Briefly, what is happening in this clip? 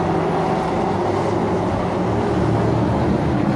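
A field of short-track race trucks running around the oval, many engines at once, the note rising and falling slowly as the pack comes round and passes.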